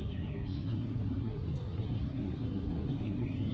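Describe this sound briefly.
Diesel locomotive engines running steadily and growing louder as they approach, with birds chirping throughout.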